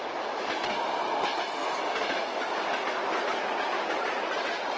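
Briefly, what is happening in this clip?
Metro train running at speed, heard from inside the passenger car: a steady noise of wheels on rails with faint regular clicks.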